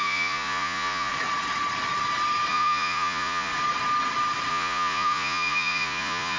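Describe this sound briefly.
Diamond wire saw dry-cutting a steel H-beam: a steady grinding hiss from the beaded wire running through the steel.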